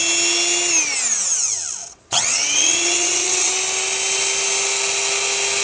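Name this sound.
blender motor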